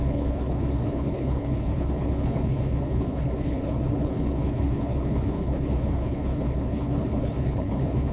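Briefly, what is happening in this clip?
City bus engine idling steadily while the bus stands still, heard from inside the bus.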